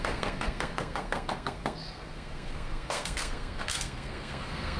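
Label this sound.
hand tools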